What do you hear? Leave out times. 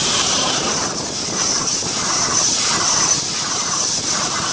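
Diesel-hauled passenger train of double-deck coaches passing close by, led by a BR 245 diesel locomotive.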